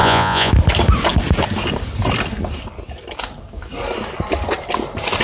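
Mother dog, a golden retriever, licking and chewing at her newborn puppy's birth sac and umbilical cord as she works to free the pup after whelping, in scattered clicks, with a few dull thumps about half a second in.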